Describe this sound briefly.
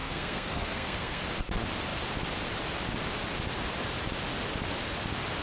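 Loud, steady static hiss filling the audio track with no speech, broken by a few sharp clicks and short dropouts.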